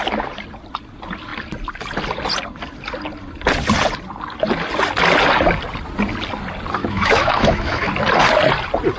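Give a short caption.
Water splashing irregularly against a kayak hull.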